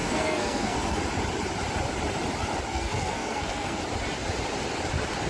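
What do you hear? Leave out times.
Sea surf washing in over a sandy beach in shallow waves, with wind buffeting the phone's microphone as a steady rumble.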